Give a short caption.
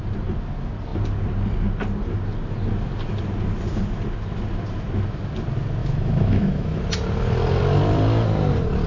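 Steady low rumble of a bicycle rolling over pavement.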